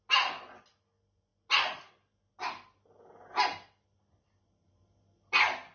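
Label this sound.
dog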